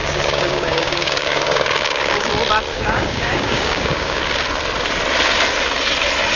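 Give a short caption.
Helicopter in flight, its rotor and engine running steadily and loudly.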